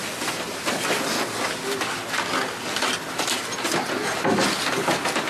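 Brush working oil paint on a stretched canvas: irregular short taps and scrapes, with one louder knock a little before the end.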